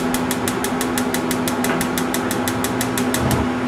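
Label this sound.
stove igniter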